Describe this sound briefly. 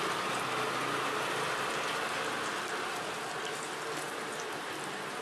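Hot oil sizzling steadily as food fries, with a few sharp pops.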